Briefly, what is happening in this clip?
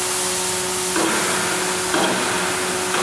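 Ride-on floor scrubber running as it scrubs: a steady motor hum under an even hiss.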